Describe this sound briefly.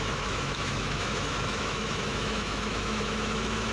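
Goods truck's engine running steadily, heard from inside the cab, with tyre and road noise from driving over a rough dirt road.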